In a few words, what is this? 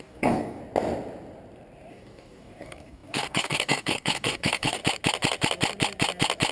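airsoft gun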